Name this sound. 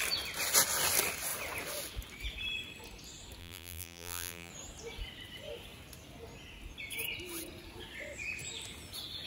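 blowing on fire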